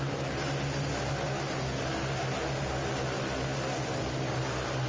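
Several motorcycles circling inside a steel-mesh globe of death, their engines running together in a loud, steady drone.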